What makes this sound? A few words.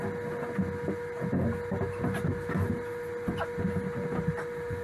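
cordless drill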